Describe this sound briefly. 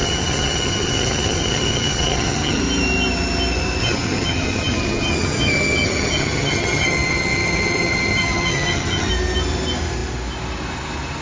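2004 Haas TM-1 CNC vertical mill spindle running up at its top speed of 4,000 RPM, a whine of several steady tones that step down in pitch as it goes.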